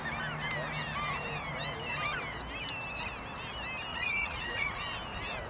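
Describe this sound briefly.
A flock of birds calling all together, many short chirping calls overlapping.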